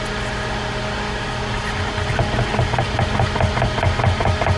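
A steady run of small sharp clicks, about seven a second, starting about two seconds in, as the handle hold-down screw of a Shimano Tyrnos 10 lever-drag fishing reel is driven in with a screwdriver.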